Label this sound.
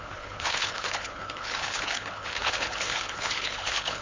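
plastic bag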